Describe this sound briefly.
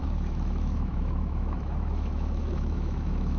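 Boat motor running steadily, a low hum with a haze of water noise over it.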